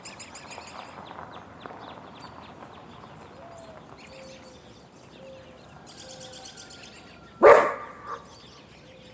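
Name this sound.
gunshot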